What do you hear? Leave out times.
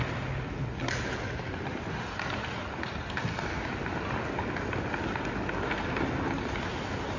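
Ice hockey play: skate blades scraping and carving across the ice, with a few sharp clacks of sticks and puck.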